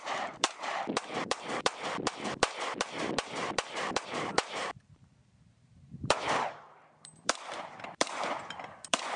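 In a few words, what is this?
gunshots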